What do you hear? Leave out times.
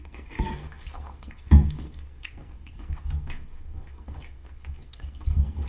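Close-miked chewing of creamy penne pasta with shrimp and broccoli.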